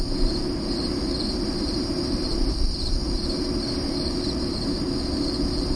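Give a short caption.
Crickets chirping in a steady, continuous high-pitched chorus, over a steady low hum.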